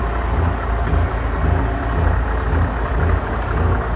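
Low, steady rumble of idling truck diesel engines.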